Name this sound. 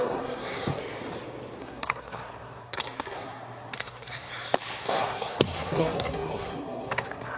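ice skates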